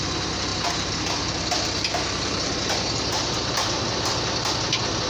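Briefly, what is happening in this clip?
Truck engine idling steadily, running to build air pressure for the air brakes.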